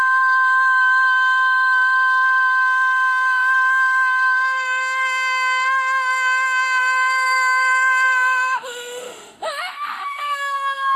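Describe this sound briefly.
A woman wailing in long, high-pitched held cries: three of them.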